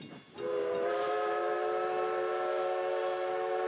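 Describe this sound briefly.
Steam locomotive No. 11 working toward the listener with a rhythmic exhaust beat.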